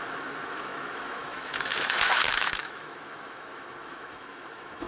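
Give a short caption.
Vacuum cleaner running steadily with its wand on a pile of dust and debris on carpet. There are several loud crackling, rattling bursts as grit and bits are sucked up the tube.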